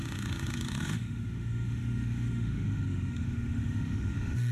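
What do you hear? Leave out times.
Antique farm tractor engines running steadily under load, hauling a sled weighted with concrete blocks.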